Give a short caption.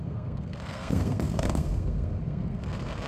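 Aerial fireworks display.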